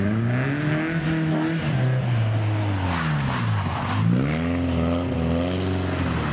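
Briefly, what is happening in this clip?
BMW E30 318is rally car's 1.8-litre four-cylinder engine, driven hard: it revs up and drops back again and again as the car accelerates and lifts around a tight stage.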